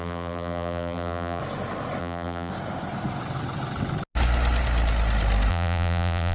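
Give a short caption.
Tractor engine sound running at idle.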